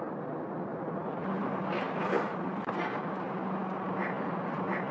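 Steady outdoor background noise with a low, even hum that sets in about one and a half seconds in, and a few faint clicks.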